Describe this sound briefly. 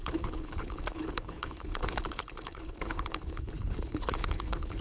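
Mountain bike clattering and rattling at speed down a rough dirt trail, with wind rumbling on the camera's microphone.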